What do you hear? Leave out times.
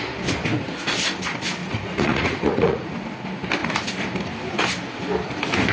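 Irregular clicks and knocks of hands, a screwdriver and a metal stand bracket handled against the plastic back cover of an HP all-in-one desktop computer.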